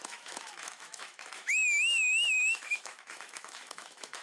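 Spectators clapping continuously, with a loud, shrill whistle that wavers up and down in pitch for about a second near the middle.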